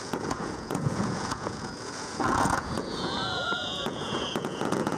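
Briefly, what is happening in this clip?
Fireworks finale: aerial shells bursting in a rapid, overlapping barrage of bangs and crackle, with no break.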